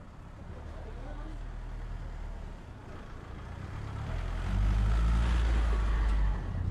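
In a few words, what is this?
van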